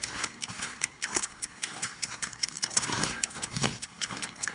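SMDV Flip Beauty 20 beauty-dish softbox being popped open and set up umbrella-style: a quick run of clicks and rattles from its frame, with fabric rustling.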